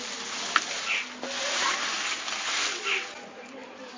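Dry straw rustling and crackling as it is lit and catches fire in a clay chulha (mud stove), in two loud noisy spells that fade near the end, with a sharp click about three-quarters of a second in.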